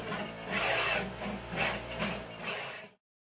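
Pick-and-place machine running, its placement head moving and placing components in repeated mechanical bursts about once a second over a low hum. The sound cuts off abruptly about three seconds in.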